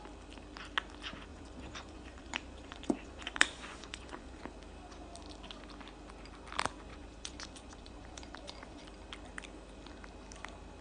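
Tabby kitten chewing and biting cat food from a plate, with irregular small crunches and clicks, a few of them louder.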